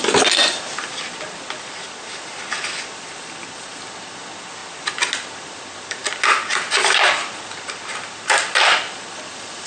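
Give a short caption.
Hands opening a small pack of ampoules.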